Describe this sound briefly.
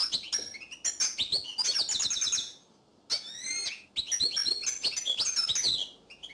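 European goldfinch singing.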